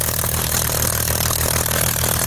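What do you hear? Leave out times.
Rolls-Royce Griffon V12 engine of a Spitfire FR XIV running steadily with the aircraft standing still, a deep even drone.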